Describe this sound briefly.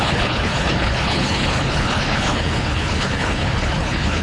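Steady engine and road rumble of a car, heard from inside its cabin while driving.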